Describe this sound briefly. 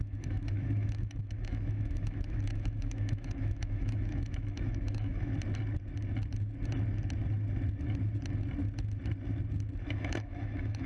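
Wind buffeting the microphone of a camera on a racing bicycle at speed: a steady, loud low rumble, with frequent small ticks and knocks from the bike and road.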